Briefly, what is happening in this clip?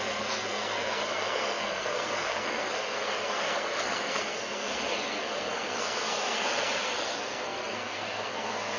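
Freight train rolling past: wagons and an SBB Cargo locomotive running steadily over the rails.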